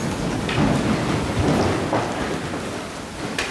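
Rustling, shuffling and scattered low thumps of a choir and congregation sitting down in wooden pews.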